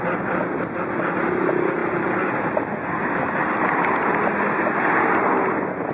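Heavy wind noise buffeting the microphone of a bicycle-mounted camera while riding, a steady rushing roar.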